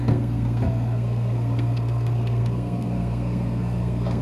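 Diesel engines of JCB backhoe loaders running steadily at working speed, with a few sharp knocks and clicks as the buckets work against the stone slab and earth, the loudest about a third of a second in.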